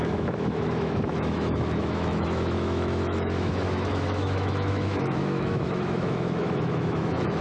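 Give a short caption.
A 2012 Yamaha underbone motorcycle's engine running at a steady cruise, heard from the rider's seat with wind noise on the microphone.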